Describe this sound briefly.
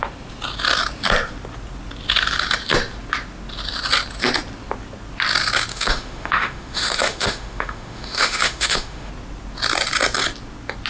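Hook knife (spoon knife) carving out the bowl of a wooden spoon.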